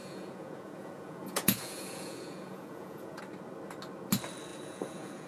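Abu Ambassadeur 1500C baitcasting reel being handled: a few sharp metallic clicks a second or two apart, the louder ones followed by a brief high ringing that fades within about a second.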